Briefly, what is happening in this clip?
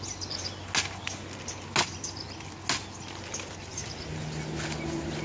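Machete blade chopping into a tree trunk.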